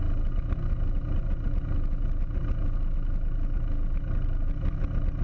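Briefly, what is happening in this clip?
A TAG racing kart's 125cc two-stroke engine running steadily at idle.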